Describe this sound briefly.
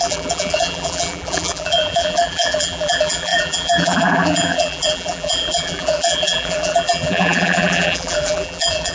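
Many bells on a flock of sheep jingling constantly.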